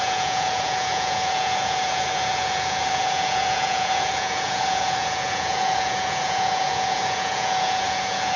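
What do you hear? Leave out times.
Handheld hair dryer running steadily: a rush of air with one steady whine.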